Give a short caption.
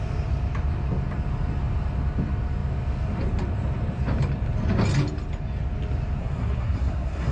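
Diesel engines of John Deere track excavators running under load, with a steady drone and a thin steady whine. Their buckets working broken concrete debris give a few clanks and knocks.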